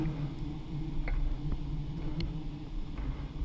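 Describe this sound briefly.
Swarm of giant honeybees (Apis dorsata) buzzing around a wild comb being harvested: a continuous wavering drone that swells and fades. Scattered sharp clicks and knocks sound over it.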